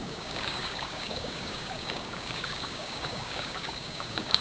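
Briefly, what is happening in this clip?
Water lapping against a kayak hull, with wind buffeting the microphone and scattered small knocks.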